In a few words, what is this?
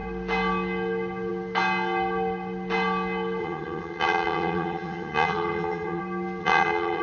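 church bell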